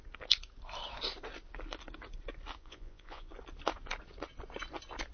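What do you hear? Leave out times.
Close-miked eating: wet chewing with many small clicks and crunches.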